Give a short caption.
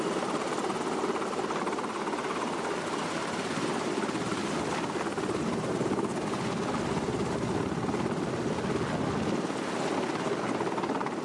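H-60 helicopter flying in low and hovering close overhead, a steady dense rotor and turbine noise.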